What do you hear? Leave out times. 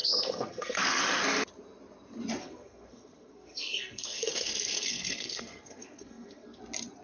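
A metal spoon scrapes and clinks in a pot of cooked hominy.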